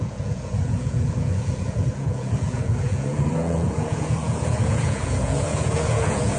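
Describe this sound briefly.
Polaris Virage TX personal watercraft's engine running at speed, its pitch wavering up and down, growing louder as the craft approaches and passes close.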